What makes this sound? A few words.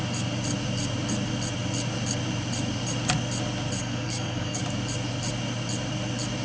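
cricket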